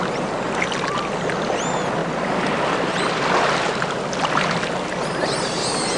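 Steady rush of flowing water, with a few faint high chirps about one and a half seconds in and again near the end.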